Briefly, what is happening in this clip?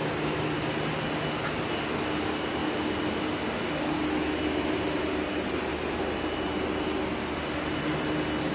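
Steady hum and rushing air of a building ventilation unit, with a faint thin whine above it.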